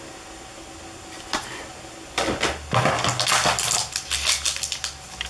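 Pokémon card booster packs and box packaging being handled. It is quiet at first, with one click about a second in, then a dense run of crinkling and clicking from about halfway through.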